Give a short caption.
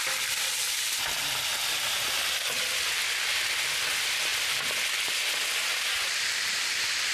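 Fish pieces frying in hot oil on a large flat iron griddle, a steady loud sizzle. A metal spatula and slotted skimmer scrape and turn the pieces.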